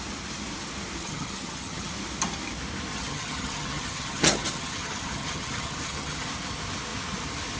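A steady low rumble with two sharp metallic clinks, the second and louder one about four and a half seconds in: hand tools knocking on metal during work on a diesel tractor engine's injectors.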